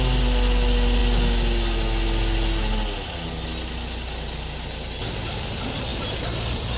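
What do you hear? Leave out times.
Crane truck's engine running at raised revs while the truck-mounted crane lifts a root-balled tree.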